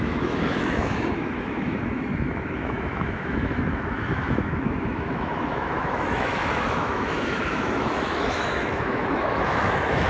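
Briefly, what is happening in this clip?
Steady wind and road noise while moving along the edge of a road, with several vehicles passing, each swelling up and fading away.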